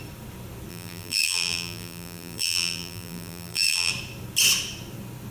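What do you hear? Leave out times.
Servo motor of an EZGripper robotic gripper whining in five short, high-pitched bursts. Each burst starts sharply and fades, and the first is the longest.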